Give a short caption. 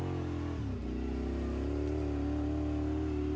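Off-road vehicle engine running continuously on a trail ride, its pitch dropping and climbing again several times as the throttle is eased off and opened back up.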